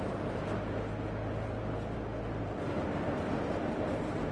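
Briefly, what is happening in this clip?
Volvo B9TL double-decker bus's six-cylinder diesel engine running as the bus drives along, heard from inside the cabin with road rumble.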